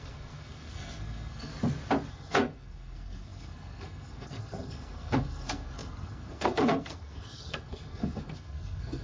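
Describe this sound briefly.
Shop vacuum motor running steadily inside a home-built cyclone dust collector cabinet, with several sharp wooden knocks as the cabinet's top board is handled.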